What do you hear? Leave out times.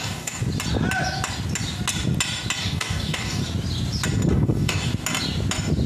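Stick (arc) welding: the electrode's arc crackles and sputters steadily as it is run along a seam in heavy steel plate.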